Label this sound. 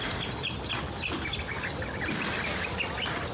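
birds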